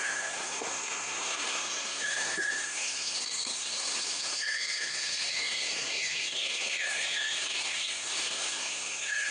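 Rainforest ambience: a bird repeats a short two-part call about every two seconds over a steady high drone of insects, with a brief trill and another lower call near the middle.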